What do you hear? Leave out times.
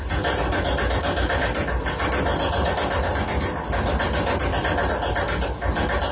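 Rabbit drinking from a hanging water bottle.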